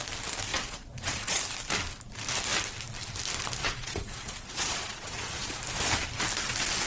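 Thin clear plastic film wrapping crinkling and rustling irregularly as it is torn open by hand and pulled off a folded garment.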